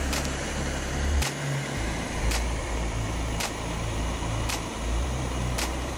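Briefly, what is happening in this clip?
Butane gas torch burning with a steady rushing hiss from its flame jet, with a deep rumble underneath.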